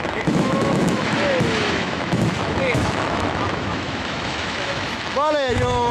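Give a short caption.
Professional aerial fireworks display: a continuous, dense run of shell bursts and sharp reports, one after another without a break.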